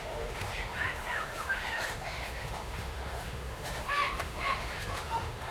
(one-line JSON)
{"title": "Shilin, Taipei - Traditional markets", "date": "2011-11-19 10:34:00", "description": "walking in the Traditional markets, Rode NT4+Zoom H4n", "latitude": "25.09", "longitude": "121.51", "altitude": "8", "timezone": "Asia/Taipei"}